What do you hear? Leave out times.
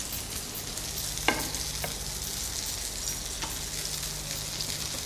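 Stuffed fish sizzling steadily as it shallow-fries in oil in a flat pan.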